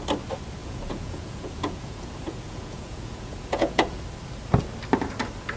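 Screwdriver turning the power-supply anchoring screws into the back of a steel PC case: scattered light metal clicks and taps, several close together around the middle and a sharper knock just before the five-second mark.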